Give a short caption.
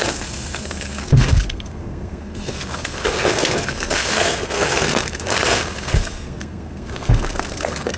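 Plastic shrink-wrap crinkling and tearing in repeated bursts as a stack of new sponges is squeezed and unwrapped by hand, with a few dull thumps.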